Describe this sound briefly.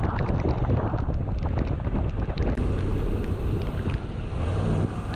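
Wind rushing over the microphone of a moving motorcycle, with the engine and road noise running steadily underneath.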